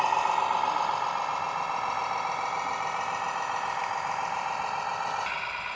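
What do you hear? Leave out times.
Engine sound of a radio-controlled MAN truck model, a sound module playing a diesel truck engine running and revving as the truck drives.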